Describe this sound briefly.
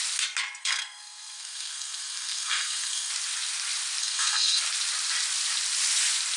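Battered duck pieces deep-frying in a wok of hot oil, a steady sizzle.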